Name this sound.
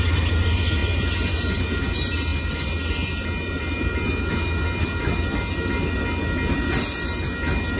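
passenger train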